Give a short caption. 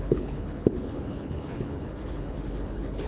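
Marker pen writing on a whiteboard: irregular scratchy strokes with short sharp ticks as the tip lifts and lands.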